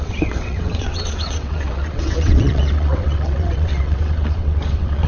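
Small birds chirping faintly over a steady low outdoor rumble, with a soft low thump about two seconds in.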